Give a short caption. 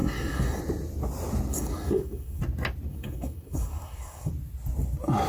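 Plastic push rivets being pressed by hand into the rear parcel shelf trim of a car: fumbling handling noise with scattered clicks and knocks.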